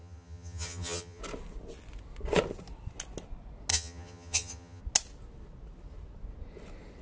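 Handling noise of a Bosch GSC 75-16 electric metal shear being turned over in the hands, with soft knocks and rustling, then three sharp clicks a little over half a second apart as parts of the tool are worked.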